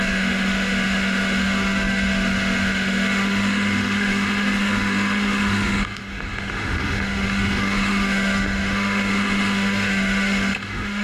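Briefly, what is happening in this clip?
1980 Arctic Cat Panther 440 fan-cooled two-stroke snowmobile engine running at steady throttle while riding, its track and engine drone continuous.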